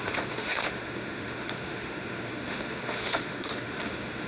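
Paper pages of a coloring book being turned and handled, giving several short rustles and flicks.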